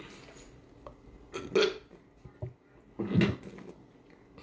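A man with a mouthful of raw octopus makes two short, loud burp-like noises from the throat, about a second and a half apart, with faint mouth sounds between.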